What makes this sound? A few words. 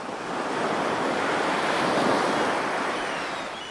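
surf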